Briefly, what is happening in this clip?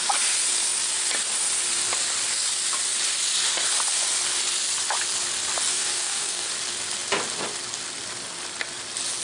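Beef, onions and bell peppers sizzling steadily in a hot wok as the cornstarch-and-soy gravy cooks in, stirred with a wooden spoon.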